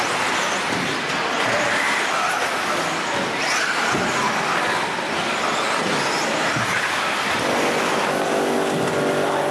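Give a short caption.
Radio-controlled off-road buggies racing: motors whining up and down as they accelerate and brake, over a continuous wash of track noise.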